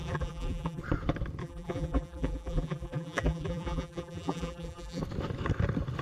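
Scattered knocks and rattles of fishing gear against a plastic kayak while a hooked bass is fought and netted, with water splashing at the boatside. A sharp knock comes near the end.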